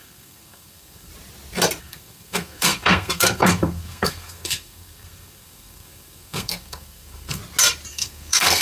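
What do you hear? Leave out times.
Scattered clicks, knocks and scraping as a square, pencil and quick clamps are handled on a wooden workbench and a pine board is clamped down.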